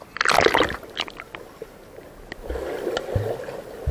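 A person jumping into a swimming pool: one loud splash about half a second in, then a few drips and small splashes. From about two-thirds of the way through, the water sounds muffled as the camera goes under the surface.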